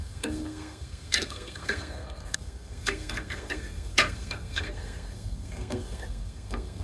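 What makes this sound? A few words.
ladle stirring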